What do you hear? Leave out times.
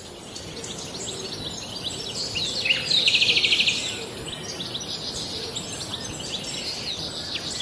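Birds chirping over a steady background hiss.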